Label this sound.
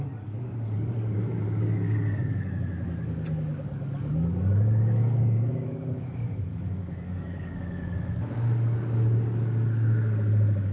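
car engine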